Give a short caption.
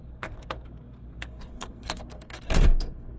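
A scatter of sharp clicks and taps.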